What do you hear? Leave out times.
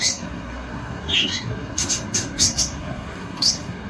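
Lovebirds chirping in many short, shrill, irregular bursts.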